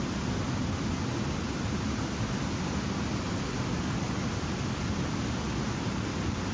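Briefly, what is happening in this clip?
Waterfall pouring over rock ledges into a pool: a steady rushing.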